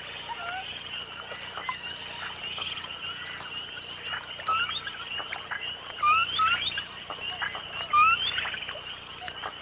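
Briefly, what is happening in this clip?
Red-necked grebe chicks peeping.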